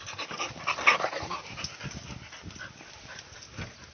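Rottweiler-mix puppy and her collie-mix mother panting and scuffling close to the microphone in rough play, with a louder flurry about a second in.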